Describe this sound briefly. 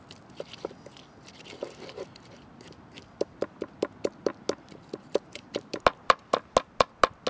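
Wooden pestle in a wooden mortar.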